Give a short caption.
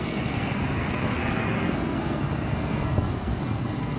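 Farm tractor engines running as tractors drive past one after another.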